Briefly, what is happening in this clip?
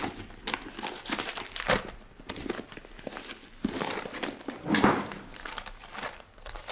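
Sheets of paper rustling and crinkling in irregular handfuls as documents are leafed through.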